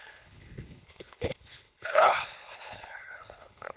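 A man's short groaned "ugh" about halfway through, over a faint low rumble, with a few light clicks.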